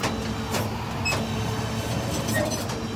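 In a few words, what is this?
tow truck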